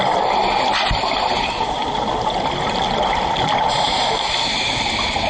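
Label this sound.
scuba bubbles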